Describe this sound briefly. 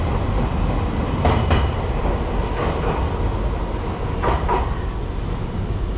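Nankai Rapi:t electric train pulling away from the platform, a low rumble with scattered wheel clacks that fades steadily as it recedes.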